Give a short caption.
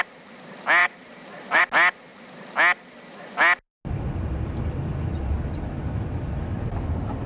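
Steady low rumble of road and engine noise inside a moving coach.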